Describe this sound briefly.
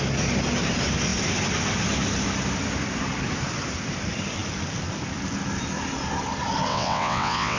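Road noise from a vehicle driving on a wet highway.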